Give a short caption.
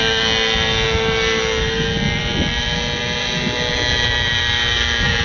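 Hirobo Shuttle radio-controlled helicopter's two-stroke glow engine and rotor droning overhead, the pitch wandering slightly as the revs rise and fall: the engine runs sluggishly because its carburettor mixture won't settle between too rich and too lean. Wind buffets the microphone.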